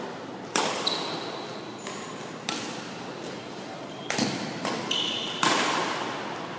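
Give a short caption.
Badminton rally.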